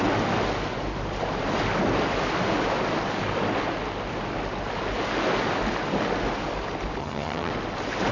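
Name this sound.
ocean waves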